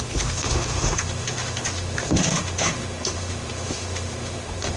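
A kitten playing with a catnip toy on carpet: quick, irregular ticks and rustles, with one louder knock a little over two seconds in.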